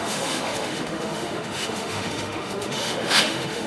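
Indistinct background chatter of people's voices, steady throughout, with one short sharp noise a little over three seconds in.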